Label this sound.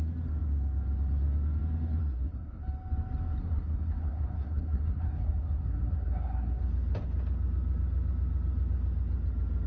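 truck engine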